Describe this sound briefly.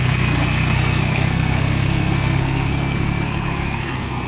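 New Holland 4710 Excel tractor's three-cylinder diesel engine running steadily under load as it pulls a rotavator through flooded mud.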